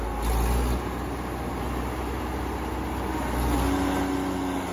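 Sonalika tractor's diesel engine running steadily under load as it drives a tractor-mounted forage harvester cutting green maize: a continuous engine drone mixed with the machine's clatter. A steady higher hum joins about four seconds in.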